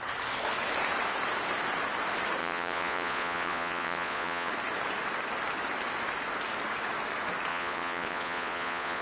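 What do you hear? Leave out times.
Audience applauding.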